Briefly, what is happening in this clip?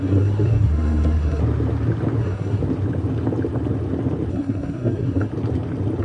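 Chicken soup boiling under the lid of an aluminium pot on an electric hotplate: a steady low bubbling.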